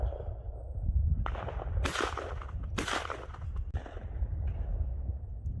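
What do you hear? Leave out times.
Shotgun fired at clay targets.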